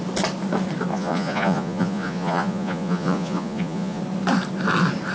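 Baby gumming and sucking on a piece of banana and his fingers: faint wet mouth smacks and clicks, with a louder smack near the end.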